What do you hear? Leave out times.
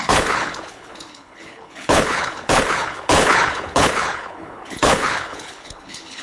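A shootout's worth of gunshot bangs, about ten sharp shots at irregular intervals, each with a short ringing tail, as in a staged gunfight with toy revolvers.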